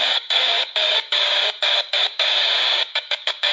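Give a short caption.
Icom IC-R6 handheld scanner receiver hissing with static from its speaker as it steps through empty frequencies, the hiss breaking off briefly at each step, more and more often.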